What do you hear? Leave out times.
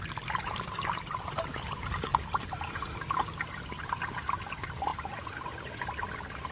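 Pond water trickling and splashing as it drains out of a 4-inch PVC pipe and runs along a dug trench, a steady, busy patter of small splashes.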